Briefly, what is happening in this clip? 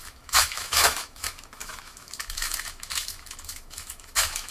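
Foil trading-card pack wrappers crinkling and tearing as packs are opened by hand, in irregular bursts on and off.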